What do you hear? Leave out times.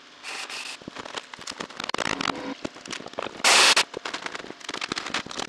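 Construction work noise: a dense, rapid clatter of knocks and clicks.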